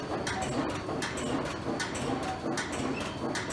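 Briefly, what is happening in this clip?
SHMS500 wood wool machine running, its reciprocating knife bed shaving logs into wood wool.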